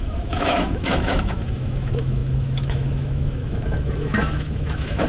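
A few scattered light clicks and knocks, about five in all, over a faint steady low hum.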